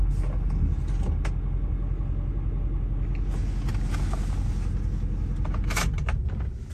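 Low engine and road rumble heard from inside a pickup truck's cab as it drives slowly, with a few sharp knocks and rattles. The rumble fades near the end as the truck comes to a stop.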